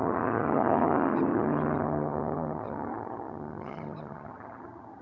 Empty field at Toppilansalmi, Oulu, Finland - Small plane flying above Hietasaari
Small plane flying above Hietasaari, Oulu on a calm May evening during sunset. Recorded with Zoom H5 with default X/Y capsule.
Manner-Suomi, Suomi, 16 May, ~22:00